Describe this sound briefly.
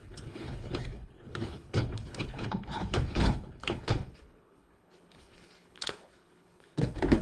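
Irregular clunks, knocks and rustling from parts and wiring being handled at an open air handler cabinet, with short quiet gaps between.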